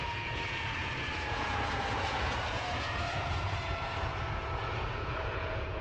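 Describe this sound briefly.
Boeing 777-300ER's two GE90 turbofans at takeoff power on the takeoff roll.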